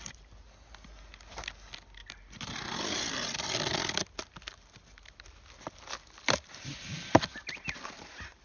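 Box cutter slicing through the packing tape and cardboard of a solar panel carton: one sustained scraping cut lasting about a second and a half, followed by sharp clicks and knocks as the cardboard is handled, the loudest a little past the middle.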